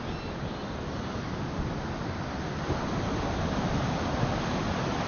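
Gulf surf breaking on a sandy beach: a steady wash of waves.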